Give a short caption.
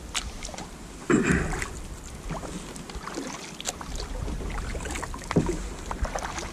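Kayak paddle strokes in calm lake water.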